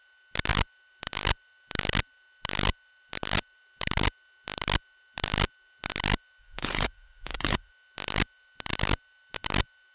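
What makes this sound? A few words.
noise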